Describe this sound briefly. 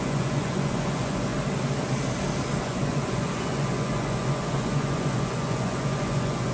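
Studer S31 cylindrical grinder running with coolant flowing: a steady hum with a faint thin whine, muffled by the closed enclosure doors.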